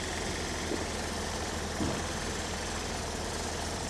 The Loudest Buildingsite in Berlin followed by blessed quiet
Berlin is a city of many buildingsites at the moment. This is loudest Ive yet heard. When the machine finally stops there is a sense of great relief and hearing expands into the quiet.